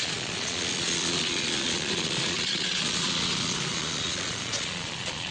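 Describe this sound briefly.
Road traffic going by.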